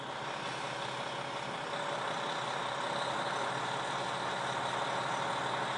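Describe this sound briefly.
KiHa 40 diesel railcar running with the window open: the diesel engine and wheel-on-rail noise get steadily louder as the railcar works harder.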